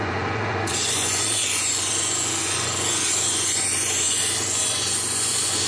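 Steel knife blade being sharpened against a grinding stone spun by a half-horsepower electric motor: a steady rasping scrape over the motor's constant hum. The grinding is loudest at the very start and eases slightly about a third of half a second in.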